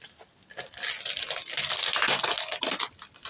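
Crinkly plastic packaging being handled: a clear packet of adhesive rhinestones rustling and crackling for about two seconds, starting about half a second in.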